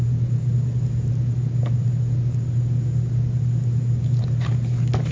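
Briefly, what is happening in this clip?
Steady low hum.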